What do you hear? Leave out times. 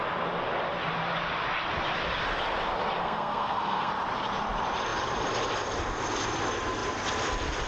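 Twin turboprop engines and propellers of an ATR 72 airliner running steadily on final approach.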